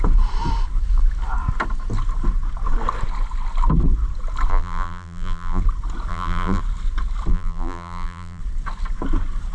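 Gill net being hauled by hand over the side of a small outrigger canoe: water splashing and dripping off the mesh, with many small knocks and clicks as it lands in the hull. A steady low rumble runs underneath, and one louder knock comes about four seconds in.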